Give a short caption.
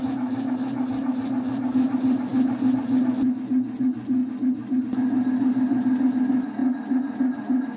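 A faint click.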